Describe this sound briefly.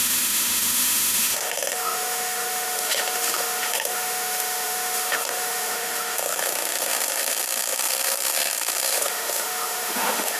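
Crisp potato chips being crunched and chewed, in irregular bites.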